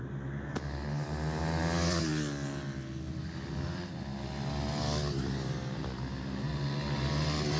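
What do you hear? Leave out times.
Supermoto motorcycles racing, their engines revving hard and rising and falling in pitch again and again as riders open and close the throttle.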